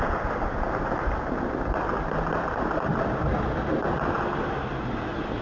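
Distant small-arms gunfire: single sharp cracks at irregular intervals, more of them from about one and a half seconds in, over a steady low rumble.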